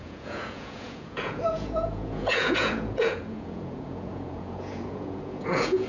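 A few short, sharp breathy vocal sounds from a man, such as gasps or whimpers, the loudest about two and a half seconds in and again about five and a half seconds in. A low rumble starts near the end.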